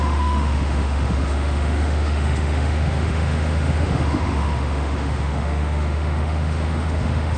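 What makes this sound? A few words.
bulldozer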